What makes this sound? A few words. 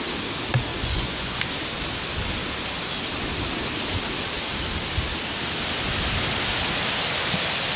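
insect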